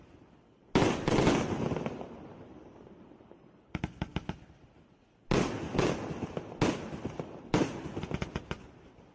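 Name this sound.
fireworks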